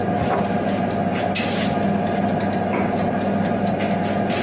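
Steady low electrical hum with a few light knocks, about half a second in and again about three seconds in, and a short rustle about one and a half seconds in.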